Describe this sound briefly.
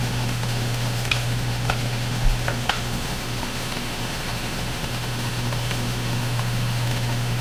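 Chicken and vegetables sizzling in a nonstick wok while a wooden spatula stirs them, with frequent short scrapes and taps of the spatula against the pan. A steady low hum runs underneath.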